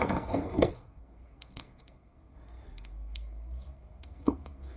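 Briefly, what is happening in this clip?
Scissors cutting double-sided foam tape.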